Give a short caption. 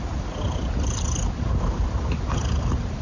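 Long-haired tabby cat purring, a faint, steady low rumble.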